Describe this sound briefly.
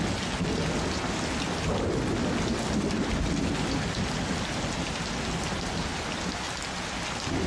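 Steady rain falling.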